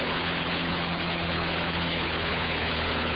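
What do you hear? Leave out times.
Engine and propeller of a quarter-scale RC Piper J3 Cub in flight, heard close up from an onboard camera, running steadily over a loud rushing hiss. The engine note drops in steps as the throttle is eased back.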